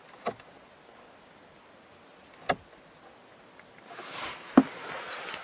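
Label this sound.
button clicks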